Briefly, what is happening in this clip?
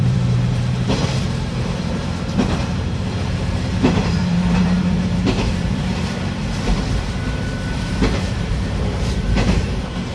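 KiHa 120 diesel railcar running along the line, heard from the cab.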